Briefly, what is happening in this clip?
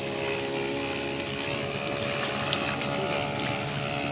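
Radio-controlled model airplane's motor and propeller droning steadily in flight, the pitch wavering slightly.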